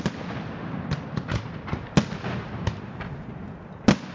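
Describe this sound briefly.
Aerial firework shells bursting in rapid succession in a large fireworks display.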